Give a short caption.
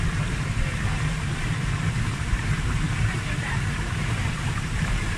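Small waterfall splashing into a rocky pool: a steady rush of falling water. A low, uneven rumble of wind buffets the microphone underneath.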